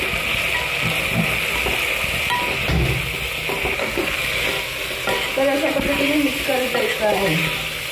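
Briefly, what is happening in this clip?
Goat trotters and masala frying in oil in a pressure cooker, with a steady sizzle. A spatula stirs them, scraping and knocking against the pot.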